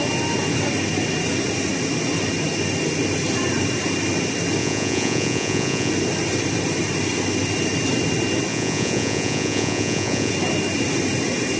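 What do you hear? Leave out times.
RUK three-head flatbed cutting machine running while cutting a printed packaging sheet: a loud, steady machine noise with a faint high whine throughout.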